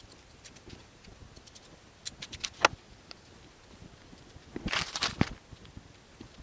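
Steel shears snipping fabric and then set down on a table with a sharp click about two and a half seconds in. A short rustle of cloth being folded and pressed down by hand follows.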